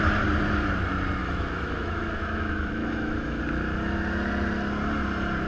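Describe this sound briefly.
Quad bike (ATV) engine running along a dirt trail, its pitch rising and falling with the throttle as it revs up and eases off.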